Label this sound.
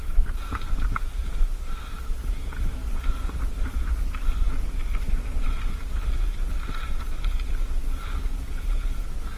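breathing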